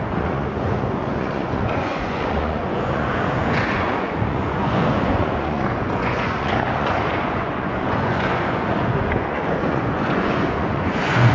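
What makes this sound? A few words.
ice skates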